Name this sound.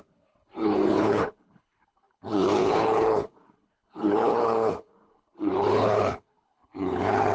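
animal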